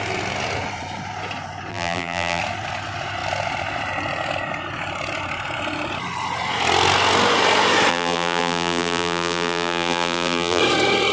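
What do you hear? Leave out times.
Mahindra diesel tractor engine running as it pulls a trolley loaded with mud.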